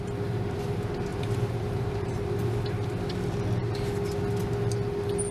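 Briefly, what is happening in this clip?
Airliner engines and airflow heard inside the passenger cabin: a loud, steady drone with a constant held tone over it.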